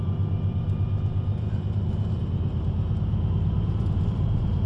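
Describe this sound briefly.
VDL Citea LLE 120 city bus driving: its diesel engine and Voith automatic gearbox running.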